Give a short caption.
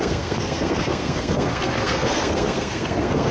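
Storm wind gusting hard across the microphone, over the steady wash of rough sea.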